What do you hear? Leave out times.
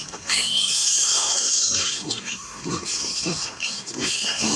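Hamadryas baboons screaming and squealing as they chase and scuffle, many shrill calls overlapping.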